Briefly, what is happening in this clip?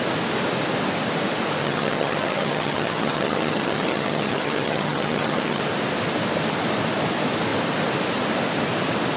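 Waterfall cascading down a rock cliff into white-water rapids: a steady, even rush of falling and churning water that does not change.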